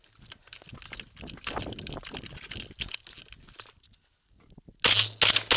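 Footsteps crunching over gravel and scattered debris, followed about four and a half seconds in by a rapid string of several rifle shots.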